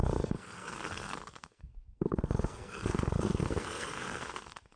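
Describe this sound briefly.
Swinenado 500-gram firework cake firing.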